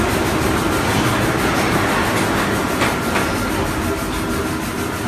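Magnesium oxide board production line machinery running, a steady mechanical rumble and clatter, with two sharp clicks about three seconds in.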